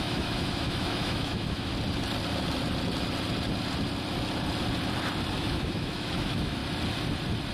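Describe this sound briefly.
Road vehicle driving steadily, with wind rushing over the microphone and the engine humming underneath.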